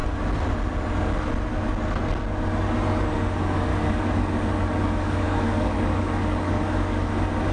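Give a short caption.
New Holland C185 compact track loader's diesel engine running steadily under load. Its hydraulics drive a converted 3-point snowblower that is throwing snow. The sound is a continuous low rumble with a steady hum.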